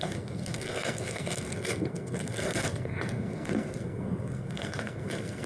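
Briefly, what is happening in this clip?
Plastic packaging around a boxed DVD set crinkling and tearing as it is handled and unwrapped by hand. The crackles come irregularly.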